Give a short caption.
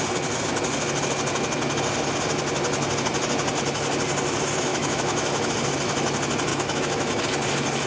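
Supreme Fireworks Large Strobe ground fountain burning steadily, its strobe composition giving a dense, unbroken stream of rapid small pops over a constant hiss.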